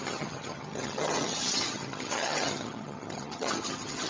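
Cardboard shipping box being pulled open and torn by hand: scraping, rustling crackles, with three louder rips about a second apart.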